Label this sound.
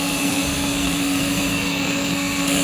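welding arc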